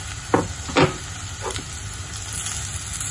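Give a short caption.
Butter sizzling in a frying pan with a steady hiss.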